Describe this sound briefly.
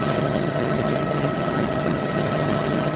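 Bell 206 JetRanger helicopter in flight, heard from inside the cabin: a constant dense drone with several steady whining tones above it.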